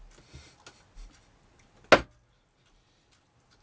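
A small emptied glass set down on the table with a single sharp knock about two seconds in, after a few faint rustling sounds.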